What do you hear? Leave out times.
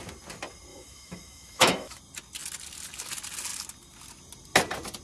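Aluminium foil packet crinkling and rustling as it is handled and lifted onto a camp stove's grate.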